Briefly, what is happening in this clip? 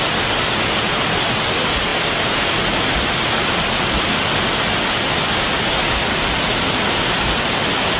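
A narrow waterfall pouring down a rock face.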